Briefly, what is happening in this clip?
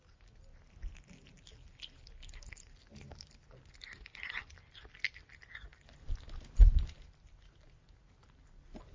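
Black cat chewing and crunching food from a plastic bowl at close range, a rapid run of small wet clicks and crackles.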